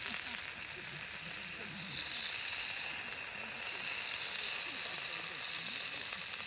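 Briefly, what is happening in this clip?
Rib roast steak searing in a cast-iron skillet over a charcoal fire, a loud steady sizzle throughout.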